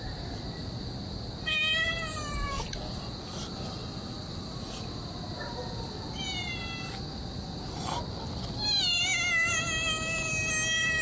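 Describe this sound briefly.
Cats meowing.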